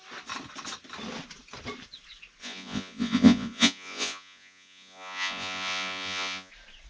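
A run of sharp knocks and clatter, loudest three to four seconds in, then one long harsh bleat from the flock of sheep and goats a little after five seconds.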